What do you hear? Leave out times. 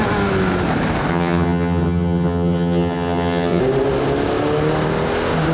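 Onboard engine of an F2000 open-wheel race car at race pace, with wind noise: the engine note holds a nearly steady pitch, stepping slightly.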